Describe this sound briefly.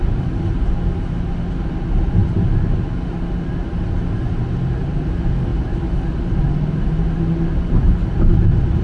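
TTC streetcar heard from inside, standing with a steady hum.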